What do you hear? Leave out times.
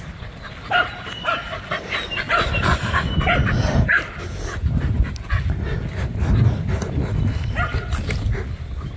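A dog barking and yipping in short runs.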